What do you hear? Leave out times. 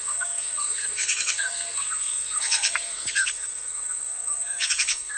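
Rainforest ambience.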